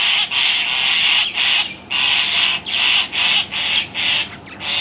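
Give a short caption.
Glossy starlings mobbing a rock monitor lizard with alarm calls. First come short, sharp calls in quick succession.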